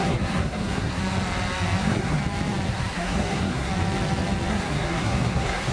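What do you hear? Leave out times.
Quanum Nova quadcopter's brushless motors and propellers whirring in flight, heard close up from a camera on the drone.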